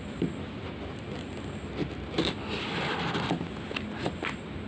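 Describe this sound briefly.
A knife blade scraping and slicing through the seal stickers on a cardboard phone box.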